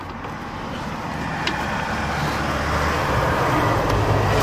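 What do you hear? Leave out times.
A road vehicle passing.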